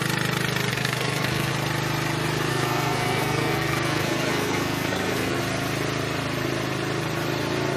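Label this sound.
lawn mower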